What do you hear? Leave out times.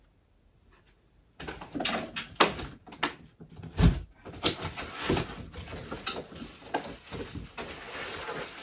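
Someone rummaging through stored things for card sleeves.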